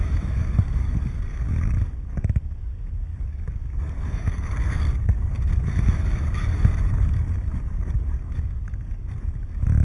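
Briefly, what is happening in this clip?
Airflow rushing over the microphone of a camera on a flying paraglider pilot, buffeting and rising and falling in gusts.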